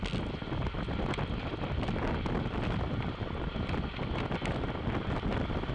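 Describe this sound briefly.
Loud wind buffeting the microphone of an action camera riding in a road-race bunch, with a few sharp clicks.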